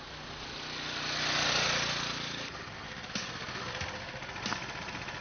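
Coleman CT200 mini bike's 200cc single-cylinder engine running flat out at its stock, governed top speed as the bike rides up and passes close by, loudest about two seconds in, then quieter.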